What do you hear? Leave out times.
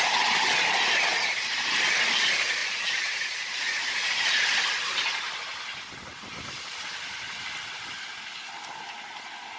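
WAP-7 electric locomotive's horn sounding three long blasts as the express approaches at speed, the third dropping in pitch as the locomotive passes.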